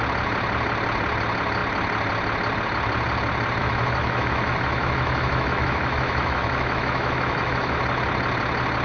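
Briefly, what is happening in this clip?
Quadcopter drone's motors and propellers running steadily, a loud unbroken whir with rumbling buffeting low underneath.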